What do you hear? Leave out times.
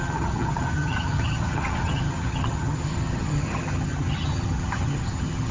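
Insects droning steadily at a high pitch while birds chirp.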